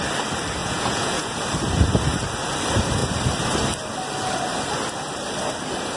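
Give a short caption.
Heavy rain pouring onto a paved street, a steady hiss.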